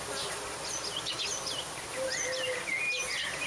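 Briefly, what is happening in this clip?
A flying insect, bee or fly, buzzing close by, its hum wavering in pitch.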